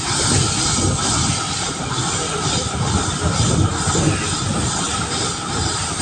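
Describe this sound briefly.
Narrow-gauge steam locomotive working a train.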